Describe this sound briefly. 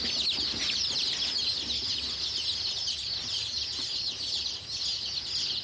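A large batch of day-old chicks peeping all at once: a dense, unbroken chorus of short, high-pitched falling peeps overlapping one another.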